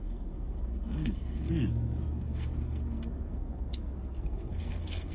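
Steady low rumble of a moving car heard from inside the cabin. Over it, a paper sandwich wrapper crinkles and he chews a bite, with two short hummed 'mm' sounds about one and one and a half seconds in.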